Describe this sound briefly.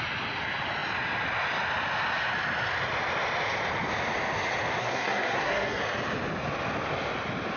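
Boeing 747-400 freighter's four jet engines on its landing roll after touchdown.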